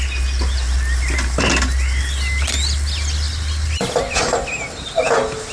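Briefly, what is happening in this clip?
Songbirds chirping and singing, with several sharp clinks and knocks of metal tongs and cookware at a camp stove.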